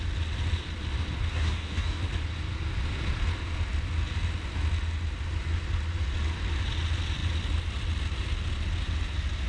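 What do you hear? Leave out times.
Ducati Multistrada motorcycle being ridden at a steady pace: a continuous loud, low rumble of engine and rushing air, with no clear revs up or down.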